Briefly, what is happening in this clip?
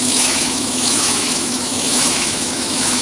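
Pressure-washer wand spraying water onto a wet pile rug.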